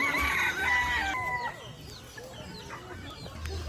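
A rooster crowing, a loud drawn-out call that stops abruptly about one and a half seconds in. Fainter short chirps of small birds follow.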